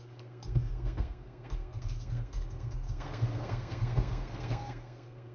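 A quick, irregular run of light clicks and taps from hands working at a desk, with some rubbing, over a steady low hum.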